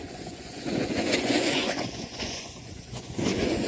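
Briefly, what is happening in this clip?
Snowboard base and edges scraping and carving over packed snow, the rasp swelling and fading with each turn, mixed with wind rushing over the microphone.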